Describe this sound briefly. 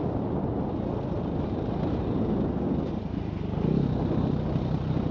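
Dirt bike engine running at low trail speed, its revs rising and falling as the throttle is worked, with several short swells of louder revving.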